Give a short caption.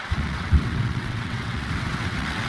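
Steady heavy rain falling.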